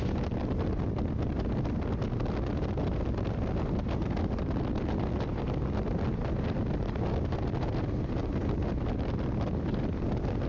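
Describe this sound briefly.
Steady rumble and rattle of a passenger train running at speed, heard from on board, with wind buffeting the microphone.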